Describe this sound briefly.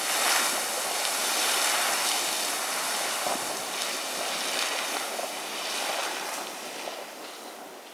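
Geyser erupting.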